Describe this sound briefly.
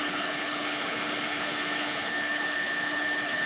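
CNC nesting router running, routing a melamine-faced board: a steady spindle whine over the rush of its dust extraction, with a few higher whine tones coming and going.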